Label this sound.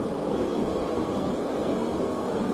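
freight train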